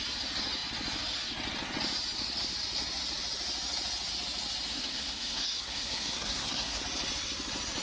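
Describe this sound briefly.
Belt-driven circular saw bench ripping a sengon (albasia) log lengthwise, the blade's cutting whine over the steady run of the stationary engine that drives it. The cutting note shifts a few times as the log is pushed through.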